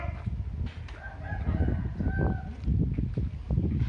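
Wind buffeting the microphone in uneven low rumbling gusts. A shouted command breaks off, falling in pitch, right at the start.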